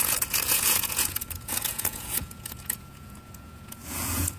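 Thin plastic bag crinkling and crackling as the rat snake writhes on the glue trap and a hand shifts the bag, busiest in the first couple of seconds. A short rustle comes about four seconds in.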